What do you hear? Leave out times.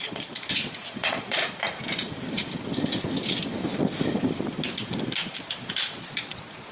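Hand tools being handled: scattered sharp metallic clicks and clinks of a socket and extension.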